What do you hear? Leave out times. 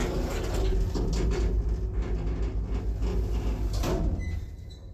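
1980s Končar traction lift: the power-operated sliding car doors shut with a loud rattling slam.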